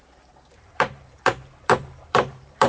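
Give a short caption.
Hammer driving nails through a wooden cleat into a solid wood bed rail.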